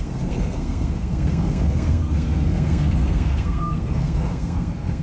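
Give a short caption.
W8-class tram running along the street, heard from inside its wooden saloon: a steady rumble of wheels on rail and running gear.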